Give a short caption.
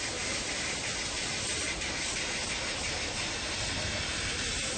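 Miniature narrow-gauge steam locomotive hissing steadily as steam blows from its open cylinder drain cocks while it is being readied for service. The hiss grows louder as the engine creeps closer.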